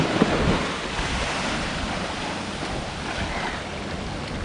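Small waves washing onto a sandy beach, with wind buffeting the microphone.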